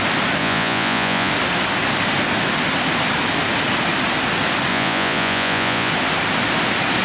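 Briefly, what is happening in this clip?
Waterfall on Hardy Creek cascading over boulders and logs close by: a loud, steady rush of white water.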